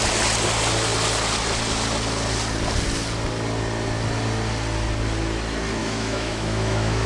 surrounded by sand, wather, camels and some hidden crocodiles